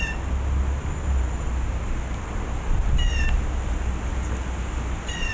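Three short mewing calls, each about a third of a second and falling slightly in pitch, near the start, in the middle and near the end, over a steady hiss of rain and a low rumble.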